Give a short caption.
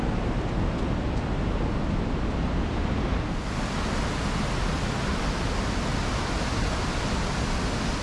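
Steady, loud rush of falling water at Niagara Falls, close to the falls.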